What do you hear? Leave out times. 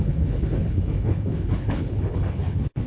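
Passenger train coach in motion: steady rumble and clatter of the wheels on the rails.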